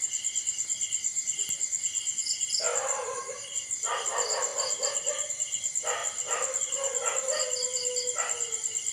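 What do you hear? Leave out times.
Night chorus of crickets and other insects.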